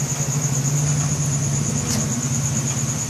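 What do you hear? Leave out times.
Crickets trilling in one steady, high, pulsing note over the low hum of an engine running.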